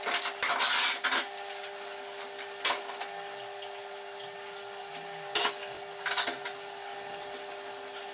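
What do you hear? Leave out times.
Small table saw running and cutting wood.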